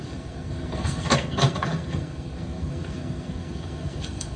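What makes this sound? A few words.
mixing bowl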